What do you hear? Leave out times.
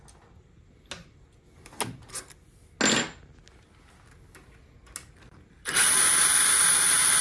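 DeWalt cordless drill/driver with a hex bit running steadily.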